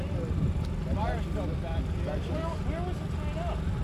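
A boat engine idling with a steady low hum, under indistinct voices.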